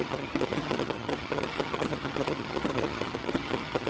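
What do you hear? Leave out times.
Aerial fireworks display.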